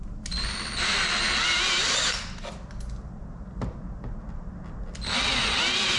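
Cordless drill boring into a Corvette's rear decklid to enlarge a spoiler mounting hole to the next bit size. It runs in two bursts of about two seconds each, about half a second in and again near the end, with the motor's whine wavering as the bit cuts.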